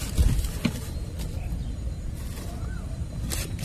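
Hand pressing and rustling dry soil and dead leaves in a grow bag, firming the soil over planted turmeric: a soft thump about half a second in, then a few scattered clicks and light rustles.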